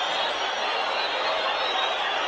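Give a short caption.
Dead air: only a faint steady hiss with no voice, because the remote commentator's connection has dropped out of the live radio broadcast.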